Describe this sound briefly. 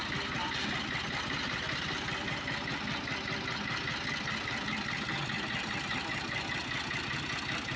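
Farm tractor engine running steadily at low speed with a fast, even low chugging pulse as the tractor moves slowly across grass.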